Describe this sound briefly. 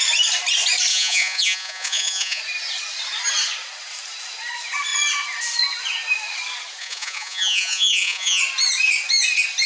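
Birds chirping and calling: many short, high notes throughout.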